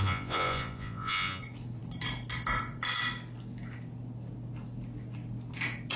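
Cooked crawfish shell being cracked and peeled apart by hand: a series of short crackles and snaps in the first three seconds, a pause, then a few more near the end.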